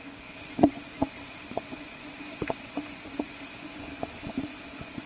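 Shallow pond water splashing as hands move in it while a bass is let go: a string of short, irregular plops and slaps, the loudest about a second in.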